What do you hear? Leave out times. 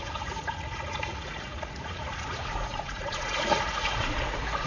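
Small lake waves lapping and splashing against the muddy shore, with a few sharp splashes.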